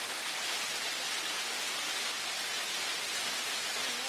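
Heavy rain pouring down in a steady, even hiss as it hits the grass and the flooded ground.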